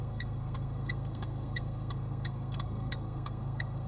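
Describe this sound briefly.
Car cabin with the engine humming steadily and the indicator relay ticking at an even rate throughout.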